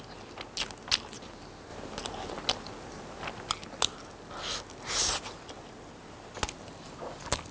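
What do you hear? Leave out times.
A person biting and chewing hand-torn pieces of roast leg of lamb, with irregular crunches and clicks as cartilage is chewed.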